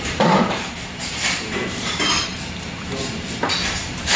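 Metal spoon and tableware clinking and knocking against an earthenware soup pot and dishes. There is a sharp knock about half a second in, softer clinks after it, and another knock near the end.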